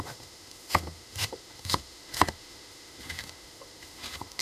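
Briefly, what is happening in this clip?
Large kitchen knife dicing onion on a thick wooden chopping block: sharp knocks of the blade striking the wood at an uneven pace, with short pauses between runs of cuts.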